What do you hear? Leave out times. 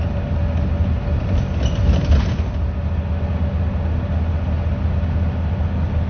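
Wright Solar-bodied Scania single-deck bus on the move, heard from a passenger seat inside.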